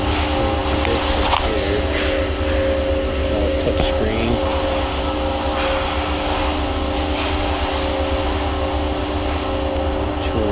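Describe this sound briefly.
Steady electric whir with a low rumble and a hum of several steady tones, from the autogyro's electrical system and avionics switched on with the engine not running.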